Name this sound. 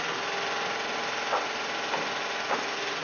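sewing machine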